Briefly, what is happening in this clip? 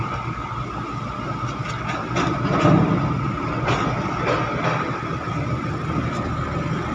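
Diesel engines of container-port machinery running.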